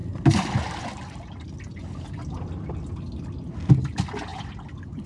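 Water splashing and dripping as a wet gill net is handled in a small boat and fish are picked from it. There is a splash about half a second in and a sharp knock near four seconds.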